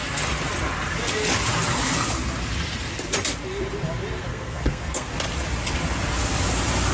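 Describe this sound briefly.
Road traffic passing close by, vehicle engines rumbling low and swelling as they go past, with a few sharp clinks from drink-making at the counter.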